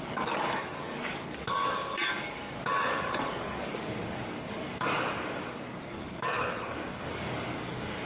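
Sharp metal-on-metal clanks from steel tractor axle parts and tools being struck or set down: about six of them, irregularly spaced, several ringing briefly.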